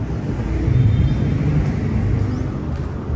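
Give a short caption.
Steady low rumble of outdoor background noise, with a few faint high chirps.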